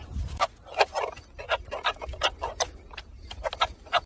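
Cut plastic bottle collar and cable tie being handled with gloved hands: a run of irregular sharp clicks and crackles over a low rumble.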